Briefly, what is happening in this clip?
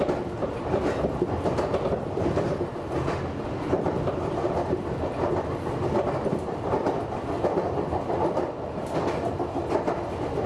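Meitetsu 6800-series electric train running along the track: a steady rumble of wheels on rail with irregular clicking over the rail joints.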